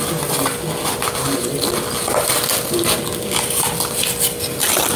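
Foil Yu-Gi-Oh booster pack wrapper crinkling in the hands, with scattered light crackles and a louder crinkle burst near the end.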